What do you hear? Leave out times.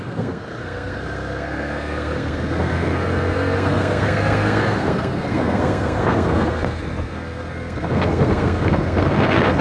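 Yamaha motorcycle engine pulling under acceleration.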